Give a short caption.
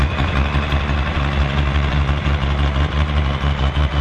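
Tractor-pulling tractor's engine running steadily and loudly.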